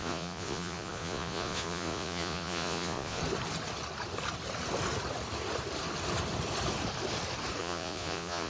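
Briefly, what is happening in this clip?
Bow wave rushing and splashing along the hull of a moving sailboat.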